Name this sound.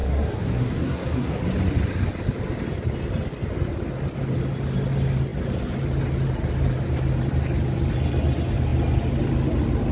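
car engine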